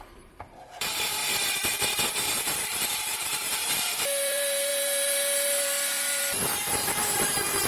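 A few light clicks of metal parts being handled. About a second in, a high-speed rotary tool with a small abrasive grinding stone starts grinding rust off a pressed-steel toy dump truck body. For about two seconds midway only the tool's steady motor whine is heard, then the grinding resumes.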